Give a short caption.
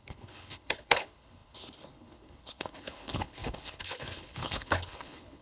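Canadian polymer banknotes being handled and slipped into a cash envelope, heard as crisp rustling and flicking of the plastic notes.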